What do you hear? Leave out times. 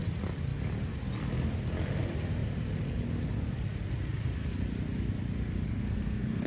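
Street traffic in the rain: motor vehicles and motorcycles running and passing, a continuous low rumble over a steady hiss.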